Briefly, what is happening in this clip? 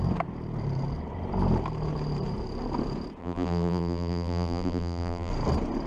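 Electric-motor conversion of an old MTD snowblower running under heavy load, its auger churning through deep snow and throwing it, a steady mechanical rush with a thin high whine that comes and goes.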